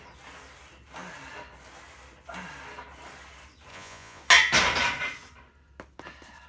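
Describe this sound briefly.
Smith-machine bench press set: a steady rasping rhythm of hard breathing through the reps.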